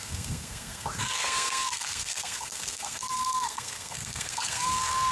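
A large gull calling four times, about a second and a half apart: long, level-pitched cries, each with a short rise at the start and a quick drop at the end. A brief hiss of noise comes about one and a half seconds in.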